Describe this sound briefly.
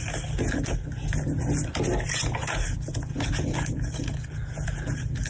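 Sheet of paper being folded and creased by hand: irregular crinkles, rustles and sharp crease crackles, over a faint steady low hum.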